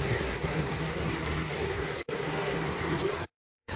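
Motorboat engine running steadily under way at low speed, with water and wind noise, and a short gap in the sound near the end.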